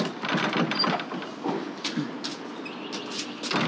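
A cafe's glass-panelled wooden front door being worked from inside: a series of clicks and knocks of the handle and latch, then the loudest clatter near the end as the door is pushed open.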